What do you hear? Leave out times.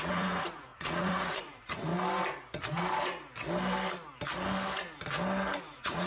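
Handheld immersion blender running in a bowl of thick, emulsified homemade mayonnaise.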